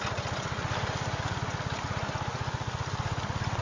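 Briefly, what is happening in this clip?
Engine of an agricultural motor tricycle running steadily as it drives, with coffee cherries crackling and crunching under the tyre and scraper.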